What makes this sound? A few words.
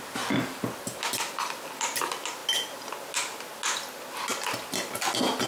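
spoon stirring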